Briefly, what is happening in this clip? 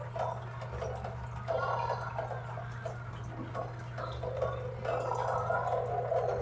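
Rain dripping and splashing onto a wet concrete yard: an uneven patter of drops, with a steady low hum underneath.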